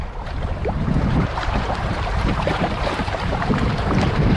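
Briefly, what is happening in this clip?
Fast, choppy river water rushing and splashing around an open canoe as it is paddled, with paddle strokes dipping and splashing. Wind buffets the microphone.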